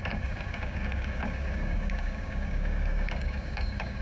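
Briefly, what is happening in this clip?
Land Rover Discovery 300Tdi's 2.5-litre four-cylinder turbodiesel running with a steady low rumble, under a constant scatter of sharp clicks from raindrops hitting the camera housing.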